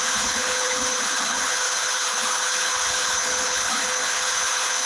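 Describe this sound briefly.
CNC router spindle running steadily at speed with a constant high whine while a 1/4-inch V-bit engraves lettering into aluminium sheet.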